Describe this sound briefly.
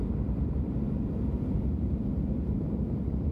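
Triumph Tiger motorcycle running steadily while being ridden, its engine a continuous low drone, with wind noise on the microphone.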